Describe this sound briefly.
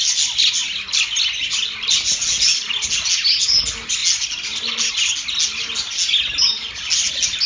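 A flock of budgerigars chattering and chirping together, with many birds calling at once in a dense, unbroken, high-pitched warble.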